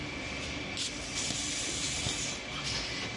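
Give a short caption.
Automatic cable-tie bag-closing machine working: sharp clacks and knocks from its moving arms and grippers, with hissing, over a steady machine noise and a faint steady whine. The noise grows gradually louder.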